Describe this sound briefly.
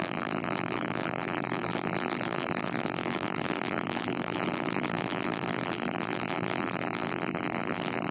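Muddy river in flood pouring over a small weir, a steady, unbroken rush of water.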